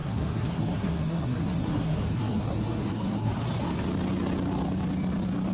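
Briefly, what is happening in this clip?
A motor running steadily: a loud, even low drone with a constant hiss over it.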